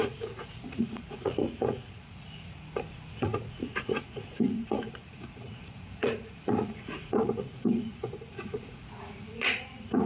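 Wooden rolling pin rolling dough thin on an upturned wooden tray, with irregular knocks and taps of the pin against the wood.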